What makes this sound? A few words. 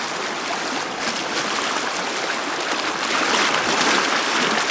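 river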